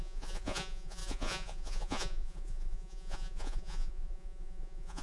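1993 Topps baseball cards being flipped through one at a time from a hand-held stack: short, irregular papery flicks and slides of card stock, with brief pauses between them.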